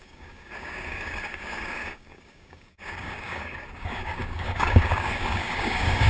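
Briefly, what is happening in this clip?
Snowboard running fast down a steep powder couloir, its base hissing and scraping through the snow, with wind buffeting the microphone in a low rumble.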